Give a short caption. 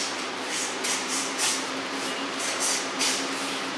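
Karate student performing a kata.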